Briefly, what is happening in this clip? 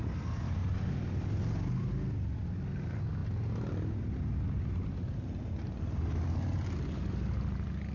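Cruiser motorcycles, largely Harley-Davidson V-twins, riding past one after another with a low engine rumble. The sound swells and falls in pitch as each group passes close by.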